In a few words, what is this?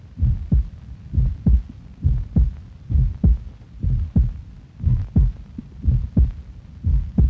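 heartbeat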